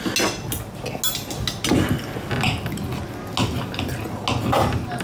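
Steel knife and fork clinking and scraping against a ceramic plate while a steak is cut, in a string of short sharp strokes.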